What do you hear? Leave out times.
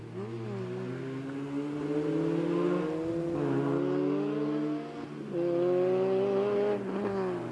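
Peugeot 106 group N 1600 class car's four-cylinder engine revving hard, its pitch rising and falling over and over with quick lifts and gear changes as it is driven through a slalom.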